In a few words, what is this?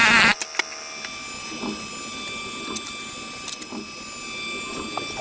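paintbrush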